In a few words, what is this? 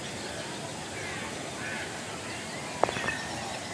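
birds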